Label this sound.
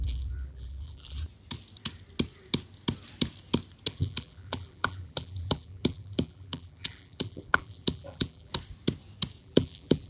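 mortar and pestle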